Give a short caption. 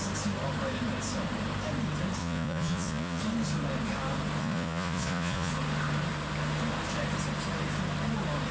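A passenger ferry's engines running with a steady low drone, heard on board, under a constant wash of wind and water noise.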